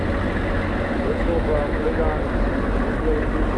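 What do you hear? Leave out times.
Military Humvee's diesel engine idling steadily, with faint voices of people in the background.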